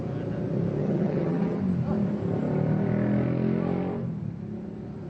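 A motor vehicle engine running close by, its pitch shifting, dropping away about four and a half seconds in.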